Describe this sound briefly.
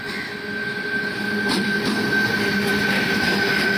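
A WAG-12B electric locomotive passing close at speed with a loaded container train.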